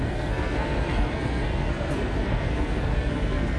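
Automatic car wash's air-dryer blowers passing over the roof: a loud, steady rush of air heard from inside the car's cabin.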